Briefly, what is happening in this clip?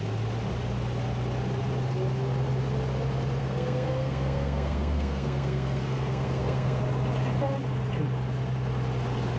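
Inside a 2004 New Flyer DE40LF diesel-electric hybrid bus under way: a steady drone from its Cummins ISL diesel.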